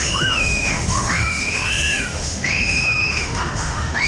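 Riders screaming on a fairground ride: three long, high shrieks, each a little under a second, one after another over a steady low rumble.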